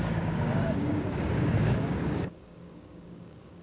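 Red International Harvester pro stock pulling tractor's diesel engine running loud on the track, with a track announcer's voice over it. It cuts off suddenly about two and a half seconds in, leaving a faint steady hum.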